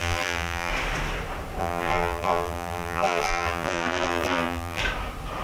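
A series of short knocks and scrapes, the loudest about three and a half seconds in.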